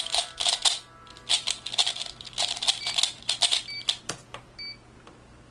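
A 3x3 speed cube being turned fast: rapid plastic clicking and clacking of the layers, which stops about four and a half seconds in as the solve ends. A few short high beeps sound about once a second near the end.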